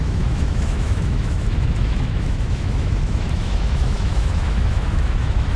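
Low, steady earth rumbling, a deep continuous rumble with no sharp breaks.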